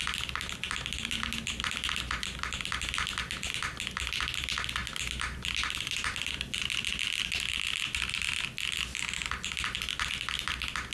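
Typing on a Mode Envoy 65% mechanical keyboard with lubed Gateron Pro Speed Silver linear switches, a carbon fiber plate, mid-plate foam and PBT keycaps: a dense, fast run of keystrokes with a couple of short breaks about halfway.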